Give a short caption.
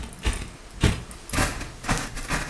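A dog panting in quick, short breaths as it runs through snow.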